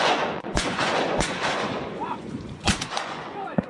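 Shotgun shots at passing ducks: three loud shots, the second about half a second after the first and the third about a second and a half later.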